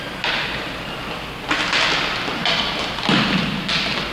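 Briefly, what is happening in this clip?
Inline hockey play: irregular sharp clacks and knocks of sticks, puck and boards, with a few short scrapes.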